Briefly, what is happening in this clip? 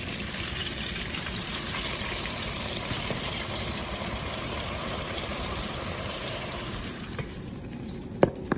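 Cut potatoes dropped into deep-fryer oil at 350 degrees, the oil sizzling and bubbling loudly.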